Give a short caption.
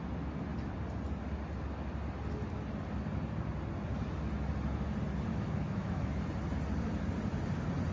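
City street traffic.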